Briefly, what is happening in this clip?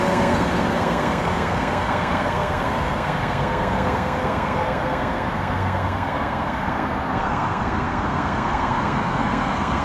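Electric trains.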